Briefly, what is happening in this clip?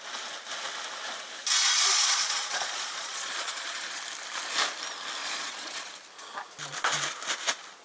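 Metal cooking utensils clinking and scraping against cookware.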